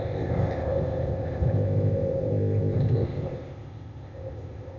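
Scania 770 S's 16-litre V8 diesel pulling under load, heard from inside the cab: a low, steady hum that grows louder, then drops away sharply about three and a half seconds in.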